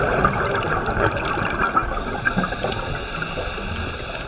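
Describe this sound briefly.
Scuba diving heard through a GoPro's waterproof housing.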